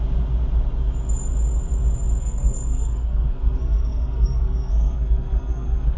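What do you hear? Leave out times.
Solaris Urbino 18 articulated city bus driving, a steady deep engine and road rumble heard on board.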